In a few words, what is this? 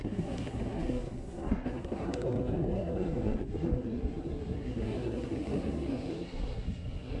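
snowboard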